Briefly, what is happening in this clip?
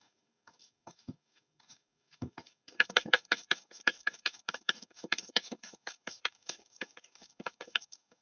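Metal spoon scraping and clicking against a stainless steel mixing bowl as flour is worked into cottage cheese for syrniki dough. A few isolated taps.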